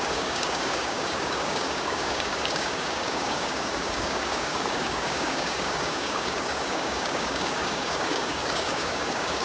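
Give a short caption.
A flowing stream babbling steadily, with faint scattered splashes.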